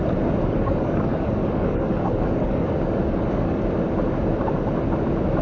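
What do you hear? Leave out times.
A semi truck's engine and tyres droning steadily from inside the cab while it cruises down the road, with a constant low hum and no change in speed.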